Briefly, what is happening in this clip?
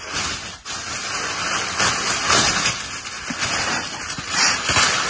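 Tissue paper rustling and crinkling in irregular handfuls as a small child pulls it out of a gift bag.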